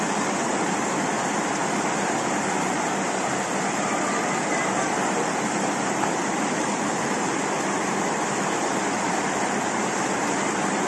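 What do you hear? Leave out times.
Steady rush of running or falling water, even and unchanging throughout.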